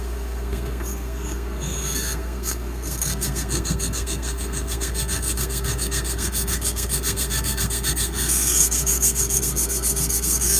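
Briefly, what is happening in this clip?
Pocketknife blade of 1095 carbon steel stroked back and forth on a Shapton Glass 500-grit whetstone, a rasping scrape of many quick strokes while the edge bevel is reprofiled.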